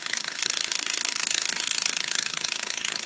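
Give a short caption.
Late-1960s Snapper rear-engine riding mower running under load while cutting grass, its Briggs & Stratton engine overlaid by a loud, hard rattle that the owner puts down to the mower deck, or maybe the muffler.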